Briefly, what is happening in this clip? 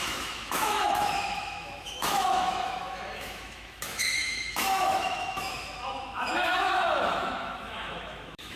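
Doubles badminton rally in an indoor hall.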